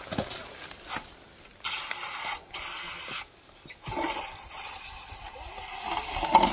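Scraping of a hand tool on wet cement or sand: two short strokes of under a second each, then a longer scrape of about three seconds that grows louder near the end, each stopping sharply.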